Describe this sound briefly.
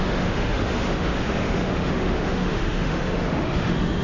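Motorboat running at speed: a steady engine drone with a constant low hum, under loud wind buffeting the microphone and water rushing and splashing along the hull.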